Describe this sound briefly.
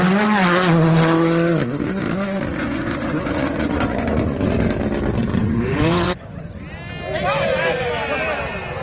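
Rally cars at full speed on a loose gravel stage, one after another in separate shots: engines revving hard, pitch climbing and dropping through gear changes and lifts. The sound breaks off abruptly between cars.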